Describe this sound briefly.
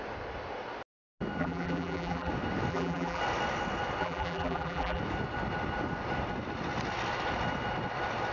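Diesel locomotive hauling loaded ballast hopper wagons as it approaches along the track.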